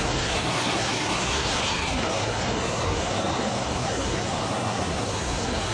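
Water rushing and splashing steadily as it pours from inlet spouts and over weirs into the concrete raceways of a trout farm, a little hissier about a second or two in.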